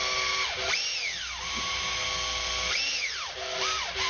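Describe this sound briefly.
Makita cordless drill spinning a wooden dowel while sandpaper is held around it to sand it smooth: a steady motor whine over a hiss.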